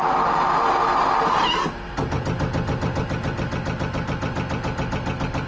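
Miele CM 7750 fully automatic coffee machine working through a flat white. A steady hiss cuts off about two seconds in, and a faint, fast, even pulsing of the machine's pump follows as it moves from the coffee to the milk froth.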